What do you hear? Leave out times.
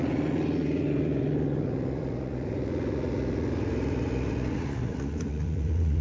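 Carrera 238 Classic boat's engine being revved.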